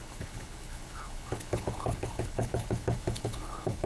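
A paintbrush tapping against the painting in a quick run of light knocks, about six a second, starting about one and a half seconds in. It is dabbing paint on to build foliage texture in the trees.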